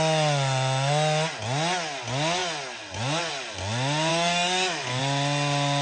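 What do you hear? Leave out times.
Large professional two-stroke chainsaw at full throttle, cutting into a rain tree (trembesi) trunk, its pitch wavering as the chain bites.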